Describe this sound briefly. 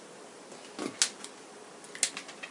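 Latex twisting balloon being handled and twisted by hand.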